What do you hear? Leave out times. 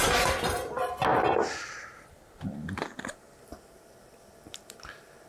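Stone mortar and pestle clattering as they are handled and set down.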